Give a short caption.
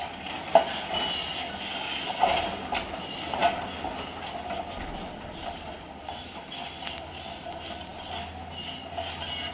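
Caterpillar 365C Ultra High Demolition excavator working demolition debris with its grab: continuous scraping and grinding of concrete and metal, with frequent knocks and clanks over the machine's steady low engine hum.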